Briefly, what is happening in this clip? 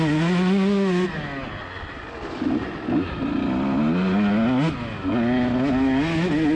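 Two-stroke motocross bike engine revving hard and backing off again and again.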